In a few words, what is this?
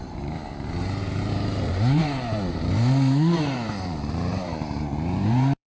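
chainsaw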